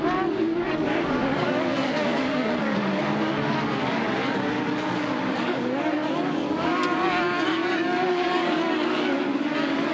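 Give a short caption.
Several racing UTVs' engines running hard, revving up and down as the pack races.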